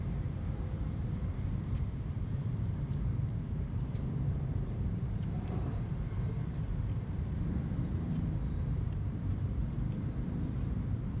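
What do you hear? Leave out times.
Steady low rumble of outdoor background noise, even in level throughout.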